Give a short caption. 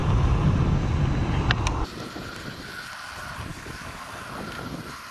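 Wind buffeting a GoPro Hero7's microphone and tyres rumbling over a dirt trail as a mountain bike rides downhill.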